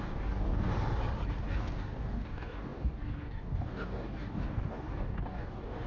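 Wind rumbling on the microphone aboard a small boat at sea, over a wash of water noise, with a single knock about three seconds in.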